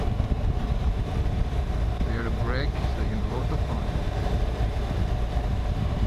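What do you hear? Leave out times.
BMW R1200 GS Adventure's boxer-twin engine running at a steady cruising speed, its pitch holding level throughout.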